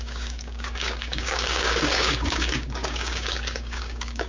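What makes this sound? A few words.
paper wrapper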